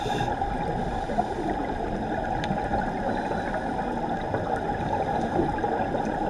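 Steady, muffled underwater rushing picked up by a camera on a scuba dive, with the bubbling of divers' exhaled regulator air. No distinct knocks or calls stand out.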